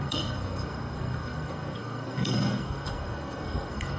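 Spoons clicking and clinking against plates during a meal: a few sharp clicks, the loudest about halfway through with a dull knock under it, over a steady low hum.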